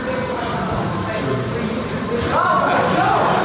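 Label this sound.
voice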